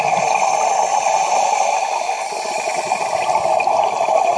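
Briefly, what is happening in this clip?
Scuba diver breathing through a regulator underwater.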